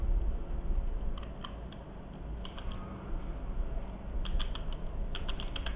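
Computer keyboard typing: several short bursts of keystrokes, the busiest about four and a half to five and a half seconds in, over a steady low hum.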